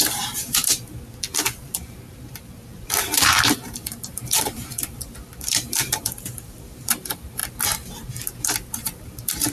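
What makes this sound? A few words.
beeswax sheet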